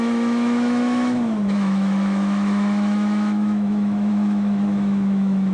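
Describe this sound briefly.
Renault Clio 2 RS's 2.0-litre four-cylinder engine running hard on a race track, heard from inside the cabin.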